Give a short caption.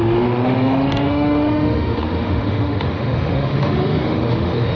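Rally car engine revving hard through its gears as it approaches, each rise in pitch cut off by a shift.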